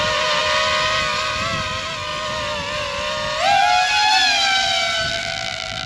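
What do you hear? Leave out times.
DJI FPV drone on Master Airscrew Ludicrous propellers, its motors giving a loud, high-pitched whine as it lifts off and flies away down the field.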